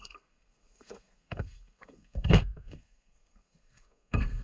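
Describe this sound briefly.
A few separate knocks and thumps as an insulated steel water bottle and a small metal cup are handled.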